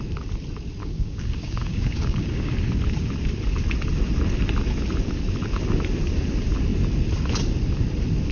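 Wind buffeting a helmet-mounted camera's microphone during a mountain-bike descent on a dirt trail, a steady low rumble, with scattered small clicks and rattles from the tyres on gravel and the bike, and one sharper click near the end.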